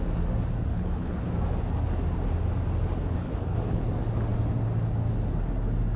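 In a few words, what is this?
vehicle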